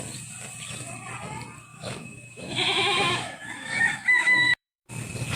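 Rooster crowing: a wavering call about two and a half seconds in, then a louder high note that breaks off abruptly.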